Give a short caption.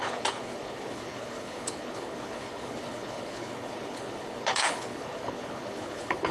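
Metal parts clinking and knocking as they are handled.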